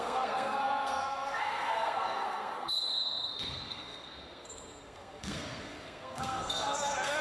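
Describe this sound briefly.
Basketball bouncing on a sports-hall floor, with players' shoes squeaking and voices shouting, all echoing in the large gym.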